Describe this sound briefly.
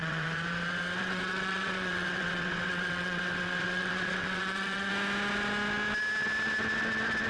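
Close-up onboard sound of a TAG go-kart's 125cc two-stroke engine at high revs. Its pitch climbs slowly on the straights and drops sharply several times as the kart slows for corners.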